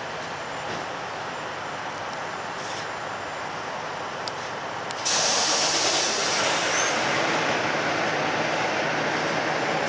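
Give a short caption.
Diesel semi-truck engines running as tractor-trailers manoeuvre, a steady mix of engine and traffic noise.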